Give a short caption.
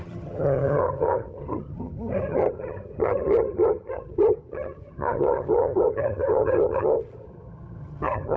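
Short, sharp animal calls repeated in quick runs of four to six at a time, several runs over.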